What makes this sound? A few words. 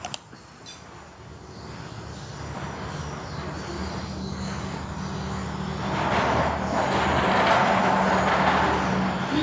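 vehicle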